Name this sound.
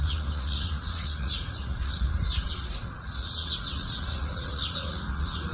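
bird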